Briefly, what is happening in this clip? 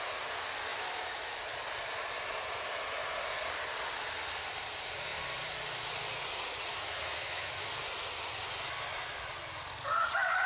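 A steady rushing background noise.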